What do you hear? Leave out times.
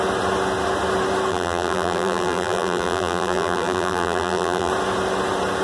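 Steady electrical hum with a faint hiss, unchanging, with no distinct sounds from the snake.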